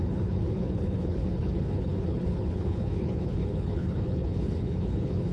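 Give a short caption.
Steady, loud roar of a jet airliner in flight, heard inside the cabin from a seat over the wing: engine and airflow noise, deep and unchanging, with a faint thin whine above it.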